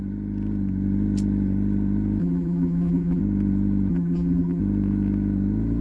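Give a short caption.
A vehicle motor running steadily with an even hum.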